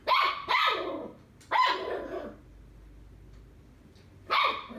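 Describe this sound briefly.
Puppy barking in play.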